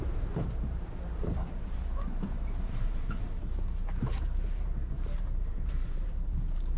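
Low steady rumble of a coach bus idling, heard from inside the cabin, with a few irregular knocks and rustles as people with backpacks board and walk down the aisle.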